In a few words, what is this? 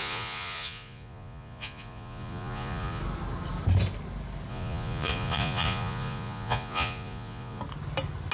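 workshop tools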